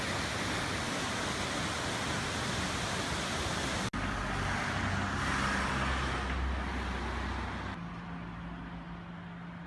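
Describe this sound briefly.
Jōren Falls' waterfall pouring down with a steady, loud roar of falling water, broken by a few brief dropouts.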